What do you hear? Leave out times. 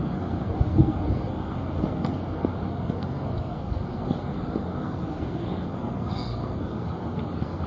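Open-air ground ambience.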